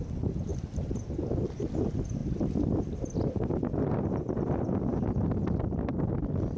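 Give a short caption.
Wind buffeting the microphone: a loud, uneven low rumble that gusts and eases.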